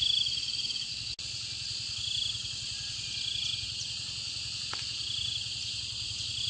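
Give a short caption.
Insects chirring steadily in high-pitched bands.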